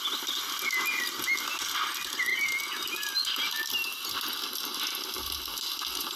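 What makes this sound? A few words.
boat motor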